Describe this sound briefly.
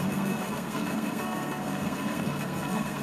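Metal lathe running steadily, turning a brass ring with a cutting tool that throws off curled brass chips: an even machine hum.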